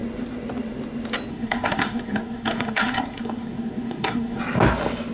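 Light, irregular metal clicks and clinks of a socket wrench working the bar-cover nuts on an ECHO CS-353ES chainsaw as the cover is tightened down, with one louder knock about four and a half seconds in.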